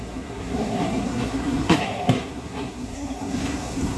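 Passenger coaches of a steam-hauled train rolling past, wheels clacking over rail joints, with a sharp double clack about two seconds in.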